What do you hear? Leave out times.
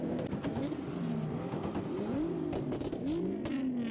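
Several tuned performance cars revving at once in a rev battle: engines repeatedly blipped up and dropping back, overlapping, with many sharp cracks from the exhausts.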